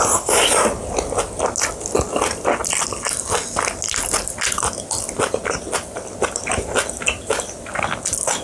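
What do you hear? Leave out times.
Close-up sound of a person chewing a mouthful of kimchi fried rice with Spam, mouth closed.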